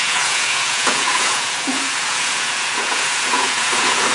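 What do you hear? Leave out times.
Chopped onions, tomatoes, garlic and green chillies sizzling as they fry in a steel kadai, with a metal spatula scraping and knocking against the pan as they are stirred.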